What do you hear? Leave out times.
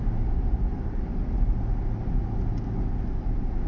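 Vehicle cabin noise while cruising on a paved road: a steady mix of engine hum and tyre and wind noise heard through the windshield.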